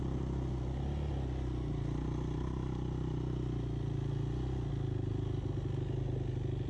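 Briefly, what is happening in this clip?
Single-cylinder four-stroke sport quad engine running under way, its pitch rising and falling as the throttle is worked.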